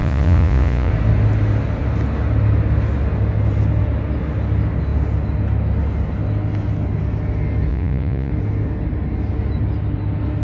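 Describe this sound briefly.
Outdoor city street ambience: a steady low rumble under a wash of noise.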